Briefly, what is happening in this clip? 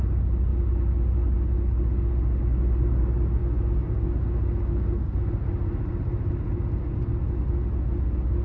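A car cruising on an interstate highway: a steady low rumble of tyres on the road and the engine running, with no changes.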